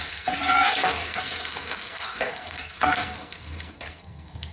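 A wooden spatula scrapes and knocks a few times in a non-stick frying pan as fried boiled eggs are lifted out, over a sizzle of hot oil that fades away in the last second or so.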